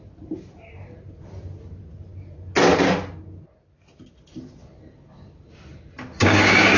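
Electric mixer grinder with a small steel jar grinding mango pieces into a mustard paste: a brief burst about two and a half seconds in, then the motor starts again near the end and runs steadily.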